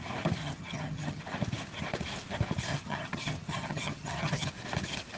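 A hole-drilled plunger working as the agitator of a two-bucket washing machine, pumped up and down through the lid into clothes and soapy water. Its strokes come as rhythmic thumps and sloshes, about two a second.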